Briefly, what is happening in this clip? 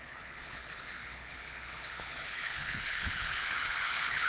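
Battery-powered toy train engines whirring along plastic track.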